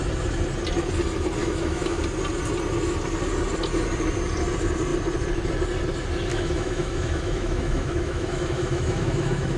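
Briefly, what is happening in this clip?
A steady low mechanical drone with a hum, like a motor running, with a few light clicks over it.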